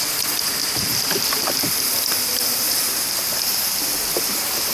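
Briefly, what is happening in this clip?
Steady rush and trickle of water around a paddled boat on an underground river.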